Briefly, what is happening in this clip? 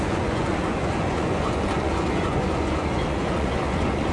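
KiwiRail diesel-electric freight locomotives running past at close range.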